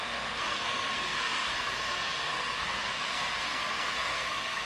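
Electric heat gun running steadily, its fan blowing hot air with a steady whine.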